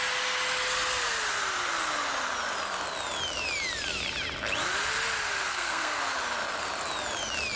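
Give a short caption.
Hit-Min HMDV 13A 13 mm corded drill running with no load.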